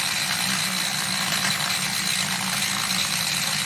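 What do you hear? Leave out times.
Harbor Freight 4-1/2 inch 5-amp angle grinder with a new grinding wheel, grinding the head off a steel seat-mounting bolt: a steady loud grinding noise with a high whine.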